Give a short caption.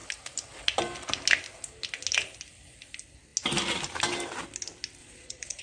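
Hot oil sizzling and crackling in a metal kadai as deep-fried fish chops are lifted out with a wire skimmer, the skimmer clinking and scraping against the pan in several short clusters.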